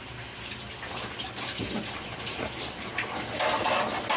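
Gas stove burner running with a steady rushing hiss and low hum under an empty wok while it heats, with a few light knocks near the end.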